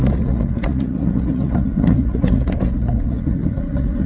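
Bicycle rolling over a rough dirt and gravel track, heard through a handlebar-mounted camera: a steady low rumble from the tyres and frame with scattered clicks and rattles.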